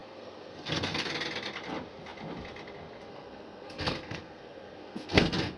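Handling noises from a person moving about: a rustle lasting about a second, then a few short clatters. The loudest clatter comes near the end.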